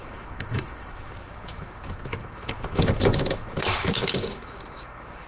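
Metal-on-metal clicks and clinks as the shift-fork pins and forks are worked loose from a Honda CR85 engine's transmission case, in a cluster of clicks a few seconds in with one sharp clack at its loudest.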